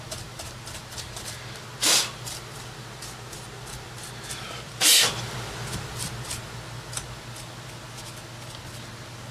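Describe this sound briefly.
Dust being cleared from a laptop's chassis.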